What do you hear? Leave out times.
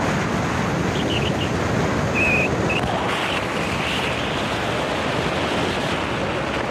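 Wind buffeting the microphone of a moving car, mixed with road noise, a steady loud rush.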